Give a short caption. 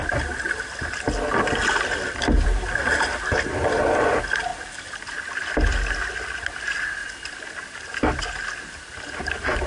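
Water sloshing and splashing around a plastic kayak bow as it pushes a blue whale-shaped kids' ride boat across a lake. About six dull, irregularly spaced thumps sound over it, as the hulls knock together and the water slaps the bow.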